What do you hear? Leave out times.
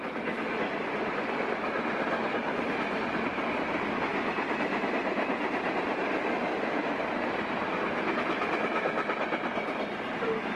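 Steady, loud rolling noise of a mixed freight train's cars passing close by: steel wheels running on the rails, with a faint high-pitched ring at times.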